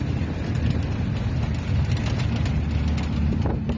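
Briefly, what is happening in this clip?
Owner-type jeep's engine running under way, heard from the driver's seat along with road noise.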